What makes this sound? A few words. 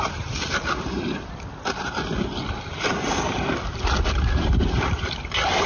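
trowel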